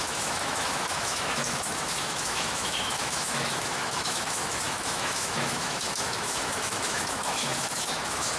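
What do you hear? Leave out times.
Steady rain: a constant even hiss with many sharp, irregular taps of single drops striking close by.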